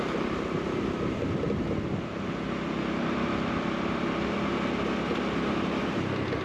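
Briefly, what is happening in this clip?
Motorbike engine running during a ride through city traffic, with wind noise on the microphone.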